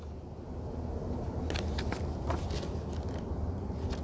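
Steady low background rumble, with a few light clicks and rustles about two seconds in as a paperback reference book is handled.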